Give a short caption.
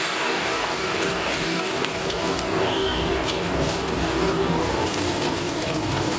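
Soaked rice being tipped into a large pot of boiling spiced water, with splashing and a steady rushing bubble of the boil.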